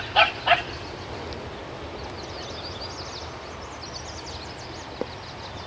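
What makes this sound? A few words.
dog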